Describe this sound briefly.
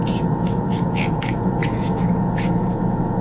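Small scissors snipping through the leathery shell of a ball python egg: a handful of short, faint cuts spread through, over a steady low hum.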